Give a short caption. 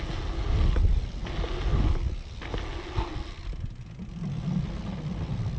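Wind rushing over an action camera's microphone, with the hard-pumped slick tyres of a rigid dirt-jump bike rolling fast over a packed-dirt trail and the bike knocking and rattling over the bumps.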